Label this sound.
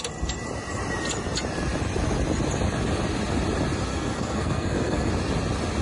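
wheel loader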